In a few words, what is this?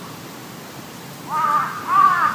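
crow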